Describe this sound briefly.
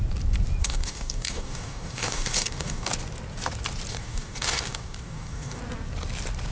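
Dry sticks and thorny brush snapping and rustling as firewood is gathered and broken by hand.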